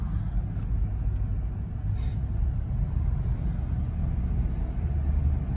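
Low, steady rumble of a Jeep driving on a town street, heard from inside the cab, with a brief hiss about one and a half seconds in.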